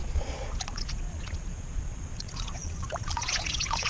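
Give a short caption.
Pond water splashing and sloshing as a small bass is lowered into it by hand and released.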